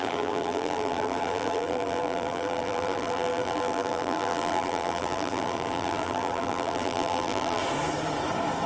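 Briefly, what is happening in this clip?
F-15SG and F-16 fighter jet engines running at ground idle: a steady, loud roar with a constant high whine.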